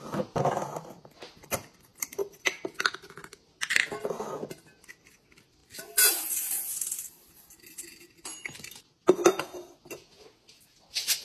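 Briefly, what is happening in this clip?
Restocking handling sounds.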